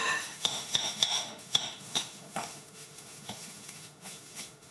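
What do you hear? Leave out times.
Metal spoon stirring coarse salt and brown sugar in a glass bowl: a gritty scraping with irregular clinks of the spoon against the glass.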